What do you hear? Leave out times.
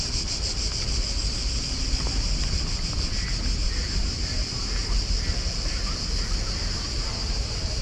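Steady, high-pitched buzzing chorus of insects in the park's trees, over a low rumble of wind on the microphone.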